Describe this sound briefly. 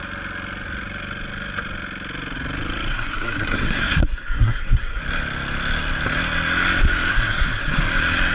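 Yamaha dirt bike engine idling steadily.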